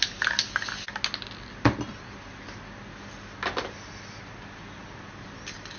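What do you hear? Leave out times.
Aerosol spray paint cans hissing in repeated short bursts and sweeping passes, ending in a longer continuous spray, with a few sharp knocks in between.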